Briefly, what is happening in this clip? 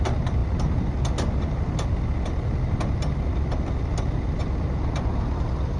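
Forklift engine running steadily, with a few sharp clicks and knocks in the first part.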